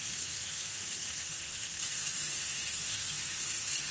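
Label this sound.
running water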